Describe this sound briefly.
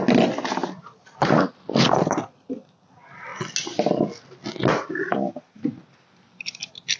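Bubble-wrap packaging being cut open and pulled back by hand, crinkling and rustling in irregular bursts.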